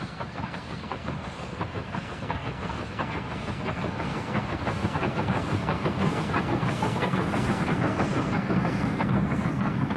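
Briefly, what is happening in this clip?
Caledonian Railway 812 Class 0-6-0 steam locomotive No. 828 hauling a passenger train, its chuffing exhaust beats growing steadily louder as it approaches and passes.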